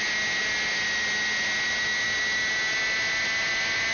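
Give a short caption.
Onboard sound of a radio-controlled model flying wing in flight: its motor and propeller running loud and steady with a high whine, over wind rushing across the microphone.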